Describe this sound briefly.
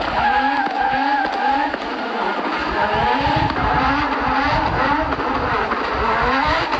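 Audi Sport Quattro rally car's turbocharged five-cylinder engine driven hard, its revs climbing and dropping again and again through gear changes as it passes.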